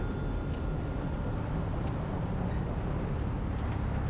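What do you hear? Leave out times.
Road traffic on a busy street: a steady rumble and hiss of passing cars and trucks, with a few brief clicks.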